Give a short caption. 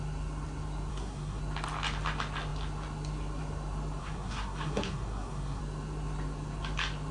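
A cat eating from a ceramic food bowl.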